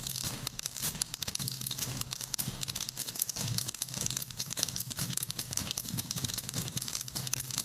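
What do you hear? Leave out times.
Several manual typewriters, among them an Olympia, typed together as a percussion ensemble: a dense, continuous clatter of keys striking.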